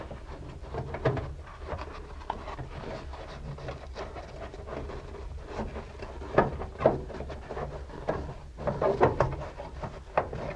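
Hands rustling and rubbing against a car headliner and fumbling with parts behind it, with irregular small knocks and scrapes, busier a little past halfway and again near the end, over a steady low hum.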